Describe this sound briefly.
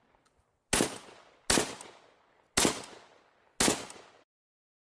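A series of eight gunshots.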